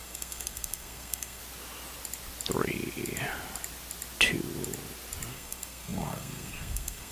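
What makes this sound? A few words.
computer mouse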